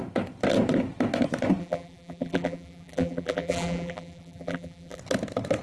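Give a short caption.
Small strawberry jelly candies dropping into a clear plastic tub.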